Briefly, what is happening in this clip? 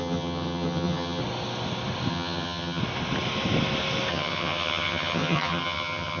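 A motor vehicle's engine.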